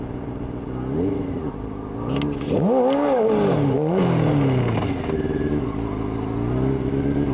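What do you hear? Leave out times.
Honda CBR600F4i inline-four sport bike engine revving.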